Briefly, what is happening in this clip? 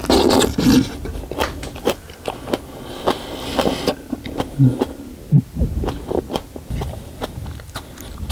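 Wet mouth sounds of raw aloe vera gel being sucked in and chewed: many small sticky clicks and smacks.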